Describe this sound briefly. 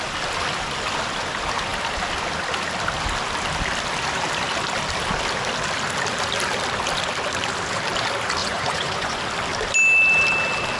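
Stream water running and trickling into a rock pool, a steady rush.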